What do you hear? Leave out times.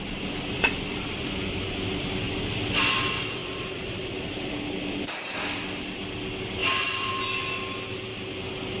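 Automated laser tube-cutting and polishing machine running.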